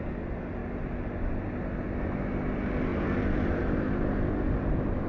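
Motor scooter engine running steadily at cruising speed, heard from the handlebars as an even hum, with wind rush on the microphone.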